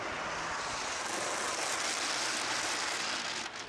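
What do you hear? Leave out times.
Live-steam garden railway train hauled by an Aster C57 locomotive running past.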